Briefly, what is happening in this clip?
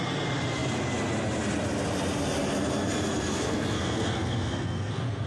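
Southwest Boeing 737 jet engines passing overhead on the climb-out.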